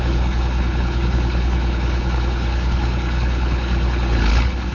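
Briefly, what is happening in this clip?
A 40-year-old John Deere tractor's six-cylinder diesel engine running loud and steady at a constant speed.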